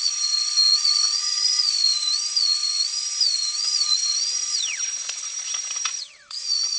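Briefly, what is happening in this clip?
Compact trim router running and cutting a circular groove into plywood on a pivoting circle jig.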